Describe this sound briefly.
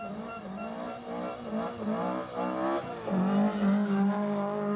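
Rally car engines, a Lada saloon among them, revving hard up and down through gear changes as the cars drive past, with abrupt breaks between passes.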